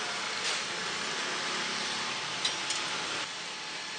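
Steady hiss of a street-food stall's kitchen, like fans and frying, with a few light taps. The hiss drops a little about three and a half seconds in.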